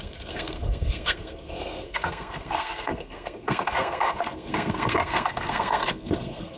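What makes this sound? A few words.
cordless drill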